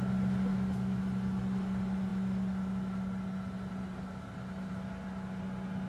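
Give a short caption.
Spider ride's drive machinery humming steadily.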